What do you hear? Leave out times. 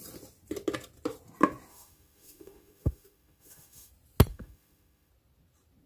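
Irregular taps, knocks and scrapes of a measuring cup being dipped into flour in a clear plastic canister and levelled off with a butter knife, with a few short pauses.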